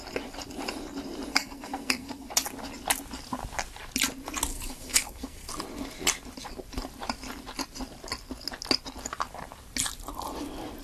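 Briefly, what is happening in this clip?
Close-miked eating sounds: biting into and chewing Korean sundae (blood sausage), with many short sharp mouth clicks following one another steadily.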